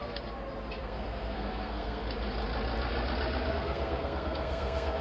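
N scale model train running along the layout's track: a steady low hum with a faint motor whine that rises slightly near the end, and a few light clicks.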